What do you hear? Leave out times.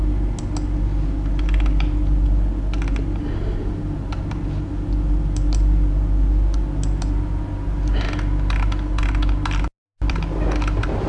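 Scattered clicks of a computer keyboard being used to navigate, over a steady low hum.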